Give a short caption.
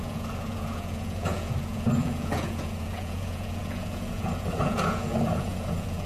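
Diesel engine of a loaded Mitsubishi Canter dump truck running steadily at low revs as it crawls through a shallow river.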